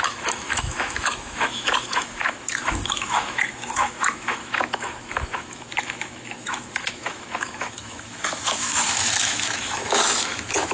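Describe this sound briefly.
Close-miked chewing of crunchy sweets: a dense run of crisp crackles and wet mouth clicks.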